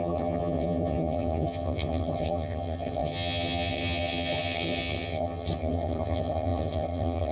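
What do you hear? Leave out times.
Scuba diver breathing through a regulator underwater.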